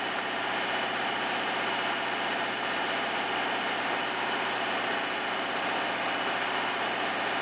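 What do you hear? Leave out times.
Engine-driven welder's engine running steadily at idle.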